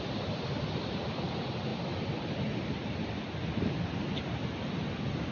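Ocean surf breaking on a beach, a steady wash of noise, with wind blowing on the microphone.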